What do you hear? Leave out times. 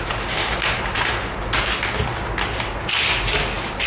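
Brown paper mailer envelope being cut open with a knife and handled: stiff paper crinkling and rustling in irregular bursts.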